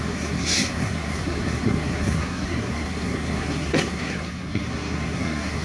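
Steady low drone of a screened package of honeybees, with a brief scrape about half a second in and one sharp knock about three and a half seconds in as the wooden cover board of the package is handled.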